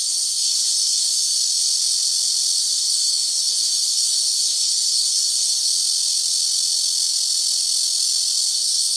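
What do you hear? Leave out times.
Blackish cicada (Cryptotympana atrata) calling.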